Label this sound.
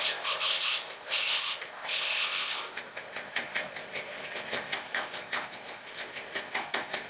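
mower engine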